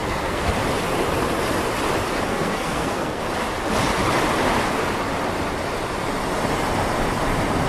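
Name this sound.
ocean waves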